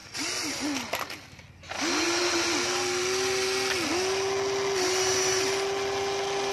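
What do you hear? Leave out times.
Electric motors of a Huina remote-control toy excavator whining in short start-stop runs as it works the arm and bucket, the pitch rising and falling with each move.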